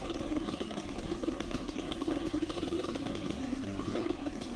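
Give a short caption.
A KTM 300 EXC two-stroke dirt bike engine running on the trail, its revs rising and falling with the throttle.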